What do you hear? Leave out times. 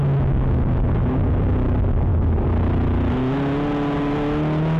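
Škoda Felicia 1400's 1.4-litre four-cylinder engine driven hard through a rally stage, heard from inside the car. The engine note climbs under acceleration and drops away on lifting off, over and over, with road and tyre noise underneath.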